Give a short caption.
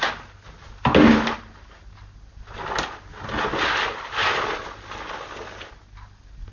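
A cat squeezing and wriggling into a small cardboard carton: irregular scraping and rustling of cardboard and claws, with a few sharp knocks as the box is bumped.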